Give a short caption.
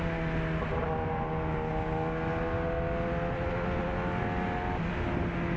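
Kawasaki Ninja ZX-10R's inline-four engine through an SC Project CRT exhaust, riding under load. The revs rise and fall, with several abrupt breaks in pitch as the quickshifter changes gear.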